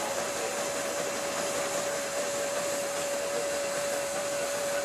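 Showman's steam road locomotive running its belt-driven dynamo to generate power for the lights: a steady whirring rush with a constant high hum from the spinning dynamo.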